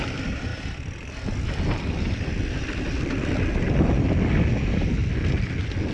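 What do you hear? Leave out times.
Wind rushing over an action-camera microphone, with the rumble and rattle of a Giant Trance full-suspension mountain bike rolling fast down a dirt trail.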